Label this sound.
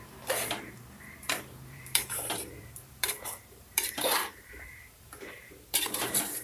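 pressure cooker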